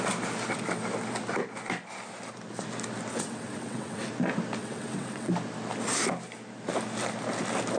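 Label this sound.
chewing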